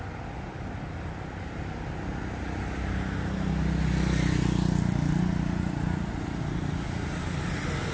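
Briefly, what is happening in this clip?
Road traffic on a bridge: motorbikes and cars passing close by in a steady stream.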